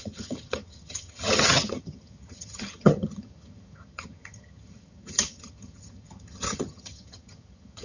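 Protective wrapping on a new handbag's handle crinkling and tearing, with a louder rip about one and a half seconds in. A sharp click comes a second and a half later, followed by a few small clicks.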